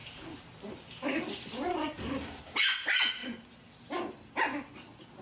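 Two puppies play-fighting: a run of low growling, then two loud, sharp barks about two and a half seconds in, followed by two shorter yaps.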